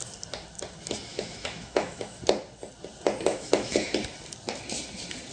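A small dog rolling and wriggling on a rug over a wooden floor: irregular taps and scrapes of claws and rustling of fur on the rug, with no barking.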